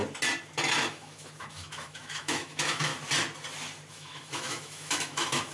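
Irregular kitchen clatter of knocks and clinks: a knife striking a wooden cutting board as a raw chicken is cut up, with pans and utensils being handled.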